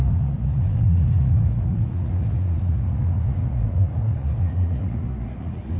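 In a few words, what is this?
gondola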